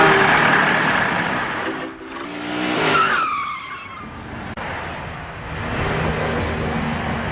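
Car tyres skidding and screeching under hard braking as cars pile into a collision. The sound starts suddenly and loudly, a squeal falls in pitch about three and a half seconds in, and then a steadier rushing noise follows.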